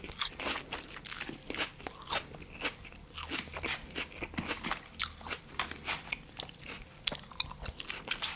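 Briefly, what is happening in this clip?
Close-miked chewing of crisp lettuce leaves: a continuous run of wet crunches and crackles, with a few sharper bites standing out.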